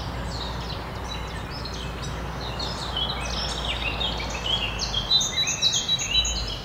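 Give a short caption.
Background songbirds singing.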